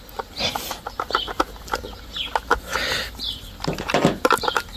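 Irregular small clicks and scrapes of a Phillips screwdriver tightening the battery terminal screws on a plastic-cased PWM solar charge controller, with knocks from handling the case.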